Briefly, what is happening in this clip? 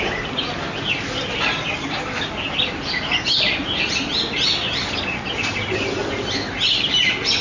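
A flock of red-whiskered bulbuls chirping and chattering without pause, many short, high calls overlapping.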